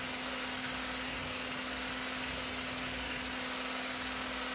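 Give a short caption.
Mueller electric hand blender with a small coil whisk attachment running steadily at constant speed, whipping a lotion mixture to thicken it.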